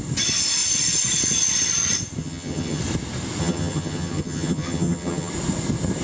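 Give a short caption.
HST (InterCity 125) wheels squealing on the rails over a steady rumble of the train running.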